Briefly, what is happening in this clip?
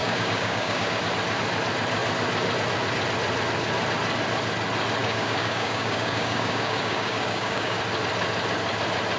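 Ford Model T four-cylinder side-valve engine idling steadily.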